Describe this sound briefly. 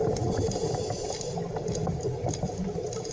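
Underwater ambience: a steady wash of water noise with many small scattered clicks and crackles.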